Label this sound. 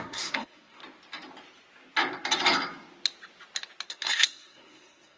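ratchet wrench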